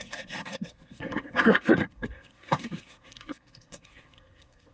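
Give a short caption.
Scattered light clicks and knocks of metal parts being handled while a milling machine's saddle is reassembled.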